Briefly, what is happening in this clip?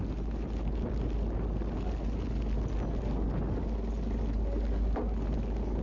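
Wind buffeting the microphone on a fishing boat in rough seas, with a steady rush of wind and water.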